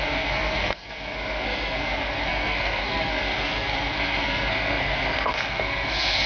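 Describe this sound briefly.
Steady engine drone from fire engines running at a fire, their motors and pumps working.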